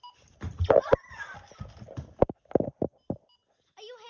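About six sharp knocks and thumps, irregularly spaced, with rustling in between.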